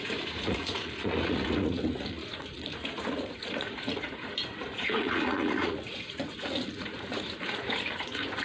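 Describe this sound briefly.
Tap water running from a hose into a pot of soapy water, with splashing and sloshing as fruits are scrubbed and rinsed in it by hand.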